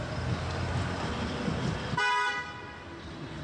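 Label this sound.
car horn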